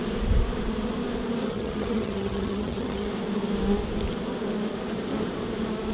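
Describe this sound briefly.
Honey bees buzzing at a hive entrance, a steady hum of many wings.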